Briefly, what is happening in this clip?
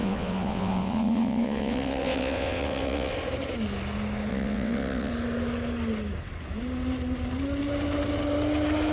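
Motor of an Aquacraft Lucas Oil 29-inch RC catamaran boat running at part throttle with a steady hum.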